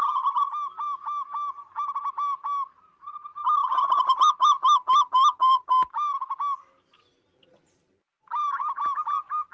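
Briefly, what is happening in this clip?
Zebra dove (perkutut) cooing: about eight phrases of rapid, trilled coo notes at a steady pitch, separated by short pauses.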